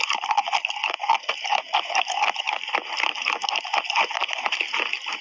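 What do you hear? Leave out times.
Wet chalk being bitten and chewed right at a clip-on microphone: a dense, continuous moist crunching and crackling with no pauses.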